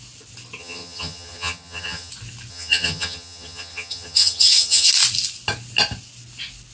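Cooked Dungeness crab shell being cracked and pulled apart by hand: scattered small cracks and clicks, with a loud burst of crunching and tearing about halfway through and another shorter crack a second later. Some chewing is heard between the cracks.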